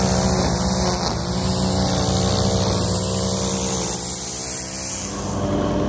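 An engine running under changing load, its pitch dipping and recovering several times over a steady hiss. The hiss fades about five and a half seconds in, leaving a steadier low engine note.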